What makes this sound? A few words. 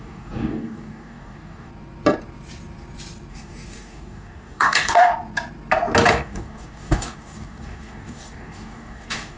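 citrus juicer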